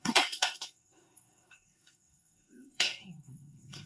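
Steel spoon clinking and tapping against steel thalis and a steel kadhai while semolina halwa is served and spread on the plates: a few quick clinks in the first second and one sharp clink about three seconds in.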